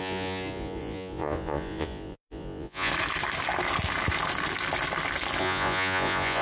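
An egg frying sunny side up in a light film of oil in a nonstick aluminum skillet, sizzling with fine crackles; the sizzling starts after a brief break about two and a half seconds in. Before it, a faint hiss and one sharp knock.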